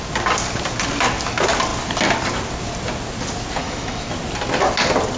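Scattered light clicks and taps of doodle puppies scrambling and playing on a tile floor, with a cluster of quick clicks about four and a half seconds in.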